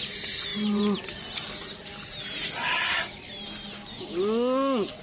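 Small birds chirping in the background, with a short hum about half a second in and a loud drawn-out vocal call that rises and falls near the end.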